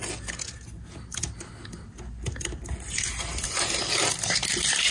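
Blue masking tape being peeled off a boat's transom and crumpled in the hand: a crackling rustle, with a few small clicks early on, that grows louder over the last two seconds.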